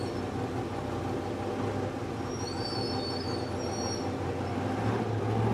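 Loud engine of an off-road race vehicle running at low speed, heard from inside its open cab: a steady low drone that swells slightly near the end. A few brief high squeals sound about halfway through.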